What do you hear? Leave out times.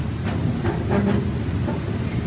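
Zoo train running along its track, heard from a riding passenger car: a steady low rumble with irregular clacks and knocks from the moving cars.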